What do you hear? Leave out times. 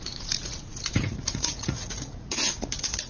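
Plastic packaging on a taped, stretch-wrapped cardboard box being handled and pulled.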